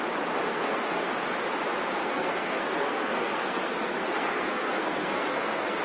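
Steady rushing outdoor noise, even and unchanging, with no distinct events in it.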